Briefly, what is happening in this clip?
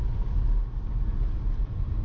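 Audi RS4 B5's 2.7-litre twin-turbo V6 and tyres giving a steady low rumble while the car cruises at an easy pace, heard from inside the car.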